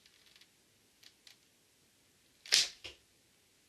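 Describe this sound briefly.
A bow shot.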